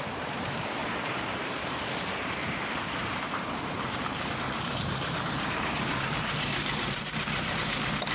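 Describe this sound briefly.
Street traffic noise.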